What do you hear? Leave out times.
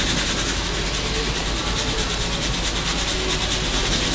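Hands rubbing and massaging over hair and scalp: a soft, steady rubbing hiss.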